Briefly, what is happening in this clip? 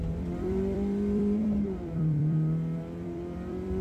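BMW 318ti rally car's four-cylinder engine at full effort, heard from inside the stripped, caged cabin.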